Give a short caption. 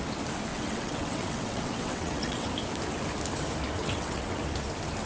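Water trickling and dripping steadily, with scattered small drips.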